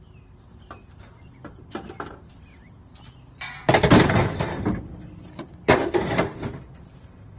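A metal wire appliance rack being handled and tossed onto scrap metal: a few light knocks, then two loud metal crashes with clatter, about three and a half and five and a half seconds in.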